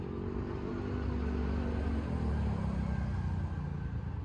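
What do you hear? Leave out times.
Road traffic on a busy street.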